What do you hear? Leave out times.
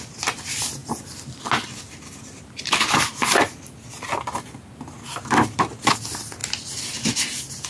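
Paper pages and folded paper inserts of a handmade junk journal being turned and unfolded by hand: irregular rustles, crinkles and light paper clicks.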